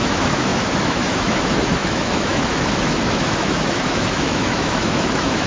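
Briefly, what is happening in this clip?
Fast river water rushing and churning through whitewater, a steady, even roar of flowing water.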